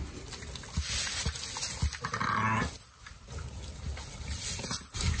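A sheep gives one short, low call about two seconds in, over faint rustling and small knocks in straw bedding as a newborn lamb moves about under its ewe.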